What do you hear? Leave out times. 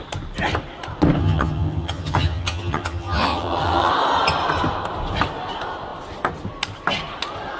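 Table tennis rally: the ball clicks sharply off the rackets and the table again and again at an uneven, quick pace.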